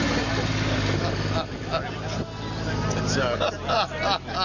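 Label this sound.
quad bike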